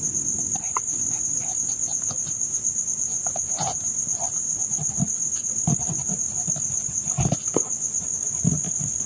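A cricket trilling steadily, a continuous high-pitched pulsing tone, with a few faint scattered taps and knocks.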